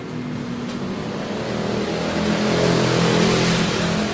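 A motor vehicle's engine passing close by, growing louder to a peak about three seconds in and then easing off.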